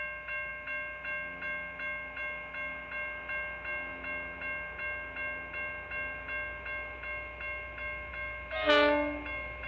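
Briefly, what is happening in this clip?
V/Line N-class diesel-electric locomotive N460 hauling a passenger train as it approaches, its engine rumble building.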